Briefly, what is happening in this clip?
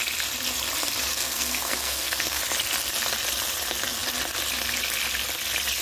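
Whole bata fish sizzling steadily as they fry in hot oil in a wok, with a few taps of a metal spatula as they are moved.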